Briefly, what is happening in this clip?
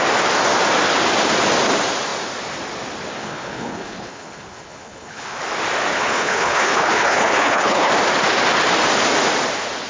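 Sea waves breaking on the beach.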